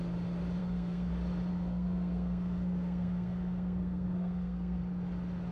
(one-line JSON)
{"title": "berlin, grenzallee: gerüstbauunternehmen - A100 - bauabschnitt 16 / federal motorway 100 - construction section 16: scaffolding company", "date": "2013-07-19 14:13:00", "description": "construction works\nthe motorway will pass about 100 m east of this territory and will connect the existing motorway 100 about 100 m south of this place\nthe federal motorway 100 connects now the districts berlin mitte, charlottenburg-wilmersdorf, tempelhof-schöneberg and neukölln. the new section 16 shall link interchange neukölln with treptow and later with friedrichshain (section 17). the widening began in 2013 (originally planned for 2011) and shall be finished in 2017.\nsonic exploration of areas affected by the planned federal motorway a100, berlin.\njuly 19, 2013", "latitude": "52.47", "longitude": "13.46", "altitude": "35", "timezone": "Europe/Berlin"}